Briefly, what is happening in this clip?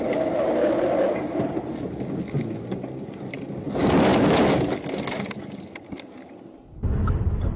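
Car interior driving noise recorded by a dashcam: a steady engine and road drone.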